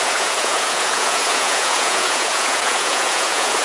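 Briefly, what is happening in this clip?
Waterfall and its stream rushing over rocks.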